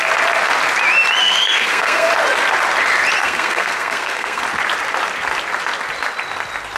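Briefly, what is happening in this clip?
Large audience clapping.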